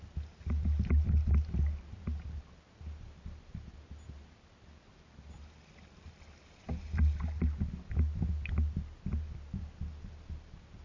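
Water slapping and splashing against a kayak's hull as it is paddled, with a low rumble under it. It comes in two spells of quick knocks and splashes, about half a second in and again about six and a half seconds in.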